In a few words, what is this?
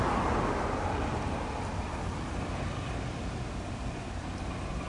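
engine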